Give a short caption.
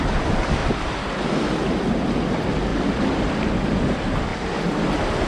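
Sea waves washing and splashing among the concrete tetrapods of a breakwater, a steady surf with wind buffeting the microphone.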